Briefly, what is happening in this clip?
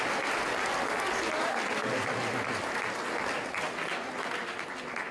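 Audience applauding, a steady patter of many hands clapping that slowly fades.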